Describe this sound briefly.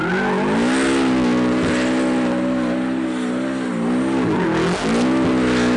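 Turbocharged Subaru Impreza WRX STI rally car doing donuts: the engine is held at high revs with tyres squealing and skidding, its pitch dipping and climbing back again and again as the throttle is worked.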